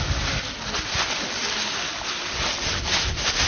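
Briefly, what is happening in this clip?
Thin plastic bag crinkling and rustling in irregular crackles as it is handled and squeezed to empty cooked rice into a metal bowl, with low handling bumps.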